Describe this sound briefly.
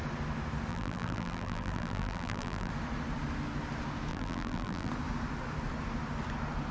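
City street traffic heard from a bicycle: cars running past along the road.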